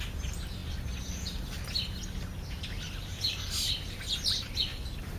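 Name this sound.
bird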